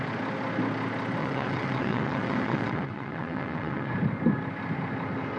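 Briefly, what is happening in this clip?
A John Deere 8820 combine's diesel engine and threshing machinery running steadily close by during the harvest.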